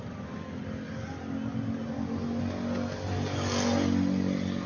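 Large countertop blender running as it blends an iced chocolate drink: a steady motor hum that grows louder, peaking with a hiss near the end.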